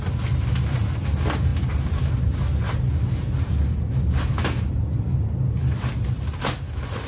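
Plastic wrapping and packing foam crinkling and rustling as a part is unwrapped by hand, with a few sharp crackles, over a steady low hum.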